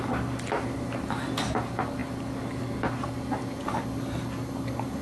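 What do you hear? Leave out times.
Scattered light clicks and taps of a feeding spoon against a small plastic bowl and plastic tray.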